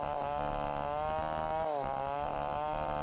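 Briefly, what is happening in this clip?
Two-stroke chainsaw running at full throttle, ripping a breadfruit log lengthwise into planks.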